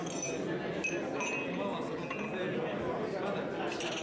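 Crowd chatter: many overlapping voices talking at once, with repeated light clinks of glasses through it.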